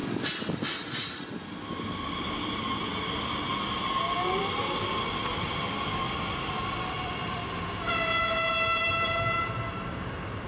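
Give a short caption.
DB Class 442 Talent 2 electric multiple unit passing close by, its wheels clattering over the rails, with an electric motor whine that glides up and down.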